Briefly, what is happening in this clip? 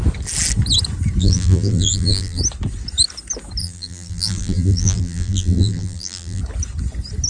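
Gusty low rumble of wind and water around a kayak.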